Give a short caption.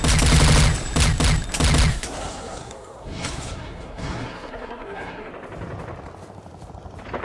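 Rapid automatic gunfire from rifles and machine guns in a sustained firefight.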